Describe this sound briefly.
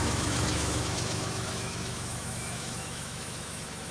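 Stainless-steel passenger cars of a passenger train rolling past at speed, a steady rush of wheels on the rails that slowly gets quieter.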